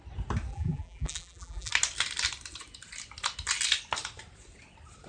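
A few dull knocks as green bamboo tubes are moved about on the floor, then fresh banana leaves rustling and crinkling as they are torn and folded.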